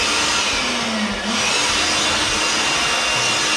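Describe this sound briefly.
Handheld electric blower with a narrow nozzle, running at full speed to blow drill chips off a board: a steady rushing whine.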